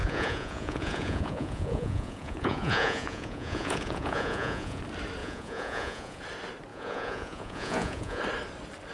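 Full-suspension mountain bike riding a dirt forest trail: rolling tyre and rattle noise over a low rumble of wind on the microphone, with sharp knocks from bumps about two and a half and three and a half seconds in. Through it runs the rider's hard breathing, about two breaths a second.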